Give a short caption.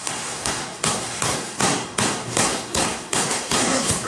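Three-phase Tesla coil firing sparks.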